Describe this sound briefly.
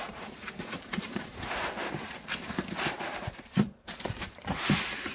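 Cardboard scraping and rustling as the packed contents are slid up out of a laptop's cardboard box, with scattered soft knocks.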